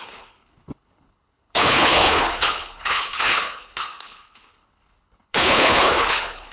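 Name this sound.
rifle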